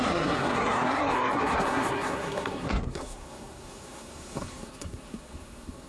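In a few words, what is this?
mechanism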